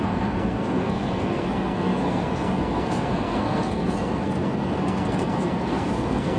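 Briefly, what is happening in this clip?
Cabin noise of a Shinkansen bullet train running at about 310 km/h: a steady rumble and rush of wheels and air, with a low hum held throughout.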